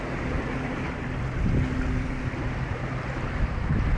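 Wind and lake water noise with a steady low hum underneath.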